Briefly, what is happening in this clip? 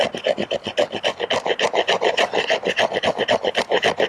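Schrade SCHF42's 90-degree 1095 steel spine scraping down a split wooden stick.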